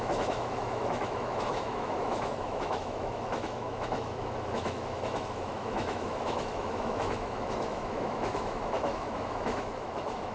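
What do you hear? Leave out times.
KiHa 54 diesel railcar running steadily along the line, heard from inside the car: the diesel engine drones low and steady while the wheels click over the rail joints again and again.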